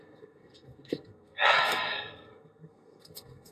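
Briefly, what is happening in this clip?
A deck of cards being handled and starting to shuffle.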